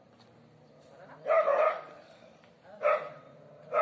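Street dogs barking at each other in a standoff: a quick double bark, then single barks about a second apart.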